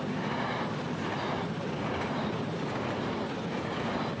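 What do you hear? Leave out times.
Horn of a Pacific National NR class diesel locomotive.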